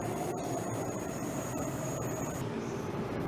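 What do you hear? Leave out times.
JR East 185 series electric train departing and running past the platform close by, with a steady rumble of wheels and motors.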